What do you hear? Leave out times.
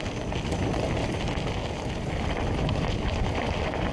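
Mountain bike rolling down a rocky dirt single track: tyres crunching over dirt and stones, with wind rushing over the microphone. A few sharp knocks from the bike hitting rocks stand out.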